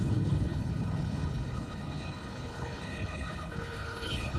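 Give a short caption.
Road traffic soundscape.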